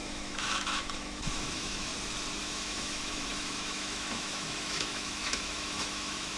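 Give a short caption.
Metal roasting tray clattering and knocking against the oven rack as it is handled in an open oven.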